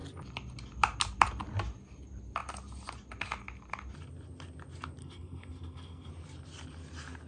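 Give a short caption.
Plastic clicks, snaps and rattles from handling a toy RC car's steering-wheel remote.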